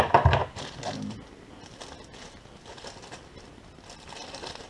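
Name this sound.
plastic parts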